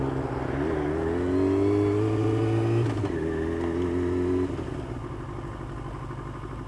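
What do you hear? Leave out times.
2001 Yamaha R6 inline-four engine at low revs.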